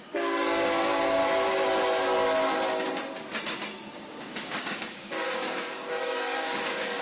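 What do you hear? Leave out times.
CSX freight locomotive passing with its air horn blowing a chord of several notes. The train's rumble grows from faint.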